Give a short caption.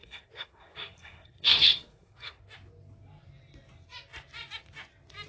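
Zebra finches calling: short repeated calls scattered throughout.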